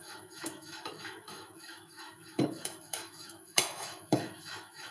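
Milk boiling in a stainless steel pot on a gas burner: a faint, rapid ticking of bubbles, broken by a few sharper knocks on the pot between about two and a half and four and a half seconds in.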